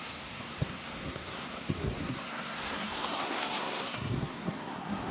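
Ocean surf breaking and foamy wash rushing up the sand and over bare feet, growing louder about three seconds in, with wind buffeting the microphone in low thumps.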